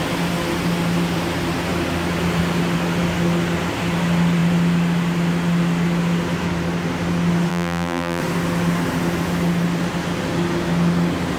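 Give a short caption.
Kawasaki R211 subway train moving slowly past a station platform: a steady low hum with a constant tone over the rumble of wheels on rail.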